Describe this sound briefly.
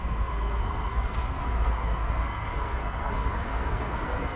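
Train running on rails with a continuous rumble and rail noise.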